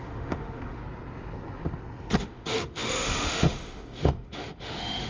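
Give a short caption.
Power drill driving long screws through vinyl siding in several separate bursts, its motor whine rising as it spins up, with clicks in between.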